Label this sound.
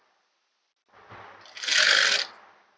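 sewing machine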